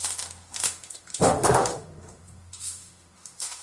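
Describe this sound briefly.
Plastic snack packets crinkling and rustling as a toddler handles them, in short irregular crackles.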